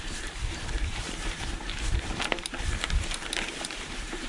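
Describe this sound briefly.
Mountain bike ridden over a bumpy grass track.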